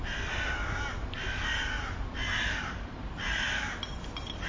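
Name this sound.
crow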